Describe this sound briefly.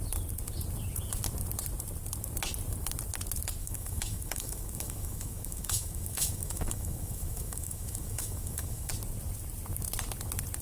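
Campfire of sticks burning, crackling with irregular sharp pops over a low steady rumble.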